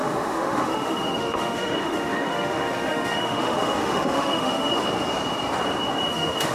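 Escalator running with a steady mechanical rumble. A high, steady whine sets in about a second in and cuts off shortly before the end.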